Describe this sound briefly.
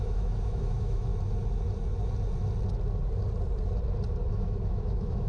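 Steady, loud wind rumble on a GoPro riding on a racing bicycle at speed.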